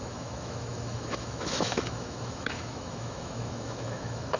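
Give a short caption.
Insects buzzing steadily in the background, with several sharp pops of a softball smacking into leather gloves as it is pitched and thrown back.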